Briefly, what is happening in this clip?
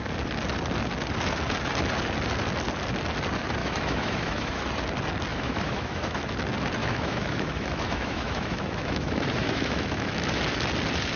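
Motorboat under way: wind buffeting the microphone in gusts over a steady low rumble and rushing water.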